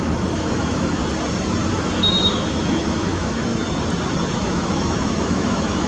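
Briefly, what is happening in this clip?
A steady rushing background roar with no breaks.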